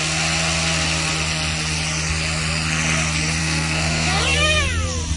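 OMPHobby M2 Explore electric RC helicopter spooling up on the ground: a steady low rotor hum under a motor whine that slowly rises in pitch. About four and a half seconds in, the whine sweeps sharply up and back down.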